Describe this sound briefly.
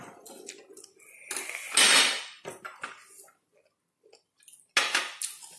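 Breathy hissing exhales of vape vapour.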